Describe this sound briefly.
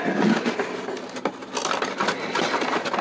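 A cardboard box being handled as a lantern is pushed back into it: irregular small clicks, taps and scrapes of cardboard flaps and the item's plastic shell.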